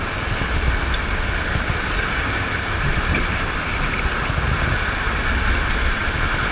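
Wind rumbling on a camera microphone aboard a sea-fishing boat, with a steady hiss of the sea and boat beneath it.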